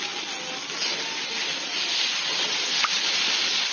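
Pieces of hog plum sizzling steadily as they fry in oil in a steel kadai, a little louder from about a second in, with one light click near the end as the metal spoon stirs them.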